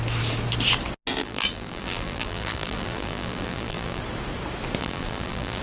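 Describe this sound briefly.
Hands handling a padded fabric tablet sleeve, with scattered rustling and scraping of its fabric and edging.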